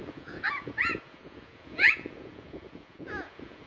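Short, high-pitched animal calls, about four of them, each a brief sweeping squeak; the loudest, about two seconds in, rises sharply in pitch.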